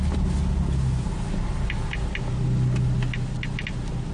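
Straight-piped Lexus IS250's V6 running at low engine speed, a steady low drone heard from inside the cabin. A few light clicks come in the middle.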